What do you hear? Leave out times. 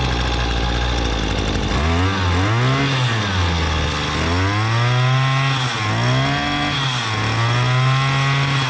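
Used Japanese brush cutter's small two-stroke engine being test-run. It idles steadily.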